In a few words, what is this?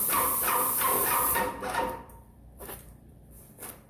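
paint sprayer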